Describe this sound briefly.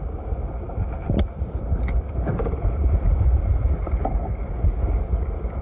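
Steady low rumble of wind and water on a small open fishing boat, with a few sharp knocks and clicks.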